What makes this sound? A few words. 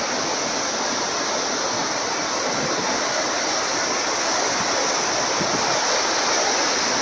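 ocean surf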